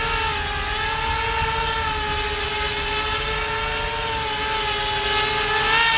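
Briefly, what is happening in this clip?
Z-2 RC bicopter's two electric motors and propellers whining steadily in flight, the pitch wavering slightly as it holds against gusts. A low wind rumble sits underneath.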